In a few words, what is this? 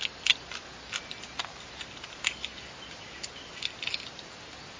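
eggshell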